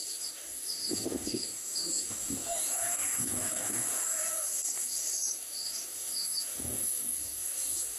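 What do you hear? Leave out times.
Common myna nestlings begging with a steady stream of thin, high chirps.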